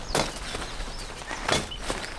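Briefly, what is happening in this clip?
Stems and branches being cut by hand with a blade.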